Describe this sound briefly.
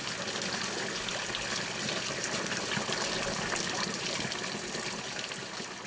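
Water pouring onto a waterwheel and splashing down into the stream below, a steady rush of water.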